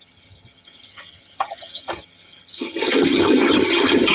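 Metal slotted spoon stirring a watery mix of browned onions and spices in an aluminium pot, sloshing and scraping, starting about three seconds in, with a sharper knock near the end.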